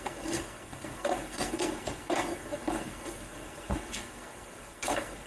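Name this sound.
screws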